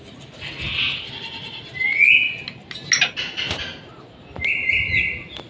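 Caged black francolin calling: about four short, scratchy call phrases spread across the seconds, the loudest and sharpest about halfway.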